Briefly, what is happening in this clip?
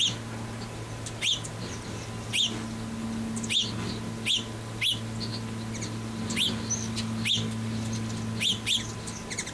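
House finches chirping.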